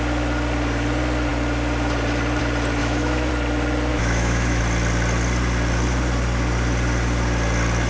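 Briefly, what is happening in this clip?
John Deere 1025R compact tractor's three-cylinder diesel engine running steadily while powering its 260 backhoe.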